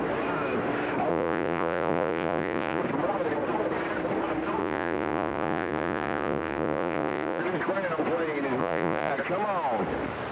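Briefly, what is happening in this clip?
CB radio receiving many distant skip stations at once on the 11-metre band: garbled, overlapping voices through the radio's speaker, with drawn-out heterodyne tones from clashing carriers.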